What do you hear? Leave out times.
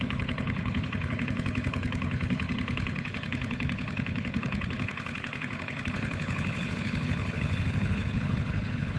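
Single-cylinder diesel engine of a two-wheel walking tractor (power tiller) running steadily.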